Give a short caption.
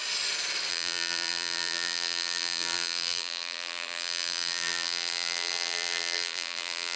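Angle grinder with a Graff diamond sheet-metal cutting disc cutting through rusted sheet steel: a steady high whine whose pitch shifts as the disc bites.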